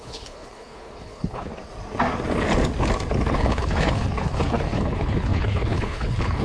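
Mountain bike rolling over rock with scattered clicks and rattles, then running fast down a dirt trail from about two seconds in: a loud steady rumble of tyres and bike rattle, with wind on the microphone.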